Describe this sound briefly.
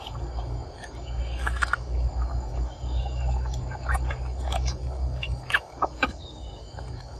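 A young macaque biting and chewing soft, ripe fruit: irregular wet clicks and smacks of its mouth.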